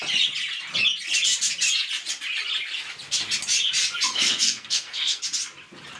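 Caged pet parakeets squawking over and over in harsh, high calls. There is a sharp knock near the end.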